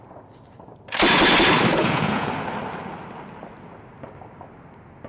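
Mk 19 40 mm automatic grenade launcher firing a three-round burst about a second in, the heavy reports rolling away and dying out over about two seconds.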